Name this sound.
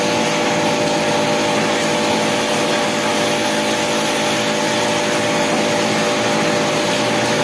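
pressure washer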